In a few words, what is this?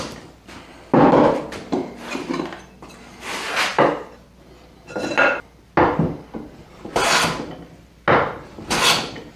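hand plane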